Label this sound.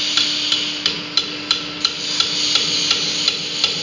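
hammer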